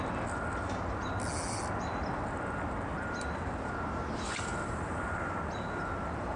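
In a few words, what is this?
reversing alarm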